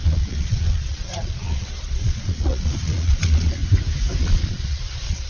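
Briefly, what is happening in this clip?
Wind buffeting the microphone, a steady low rumble.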